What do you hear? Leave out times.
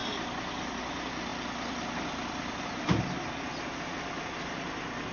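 Heavy diesel engine idling steadily.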